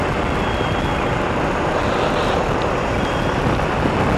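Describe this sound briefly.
Wind rushing over the microphone of a camera held out from a moving motorcycle, over the running of single-cylinder motorcycle engines at road speed.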